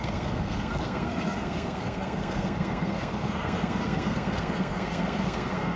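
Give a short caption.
Steam locomotive working a train past, a steady loud rumble and rush of sound with gulls calling over it.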